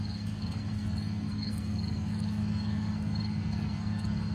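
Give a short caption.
Combine harvester running steadily with its unloading auger engaged, heard from a distance as a constant low engine drone. A faint, regular high ticking runs along with it.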